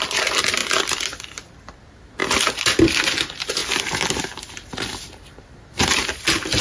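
Small plastic zip-lock bags of diamond-painting drills crinkling faintly as they are handled, in three short spells with brief pauses between.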